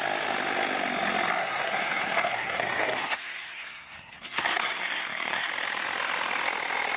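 Milwaukee battery-powered mini chainsaw cutting through a wooden pallet board. The chain stops briefly about three seconds in, then the saw runs again as it cuts into a second board.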